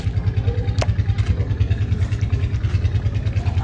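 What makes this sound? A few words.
engine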